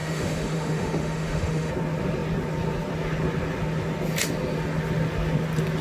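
Steady low room hum, with a single sharp click about three quarters of the way through.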